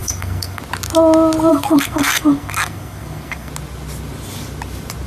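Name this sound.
lovebird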